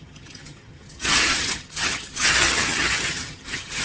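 Clear plastic packaging crinkling and rustling as clothes are handled, in three bursts about a second apart.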